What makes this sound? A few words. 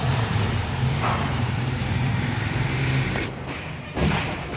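vehicle engine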